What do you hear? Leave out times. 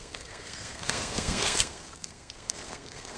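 Rustling and scuffing handling noise: clothing rubbing against a chest-mounted camera and movement through dry bank grass.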